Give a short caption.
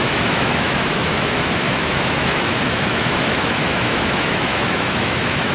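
Valley stream flowing, a steady even wash of water noise.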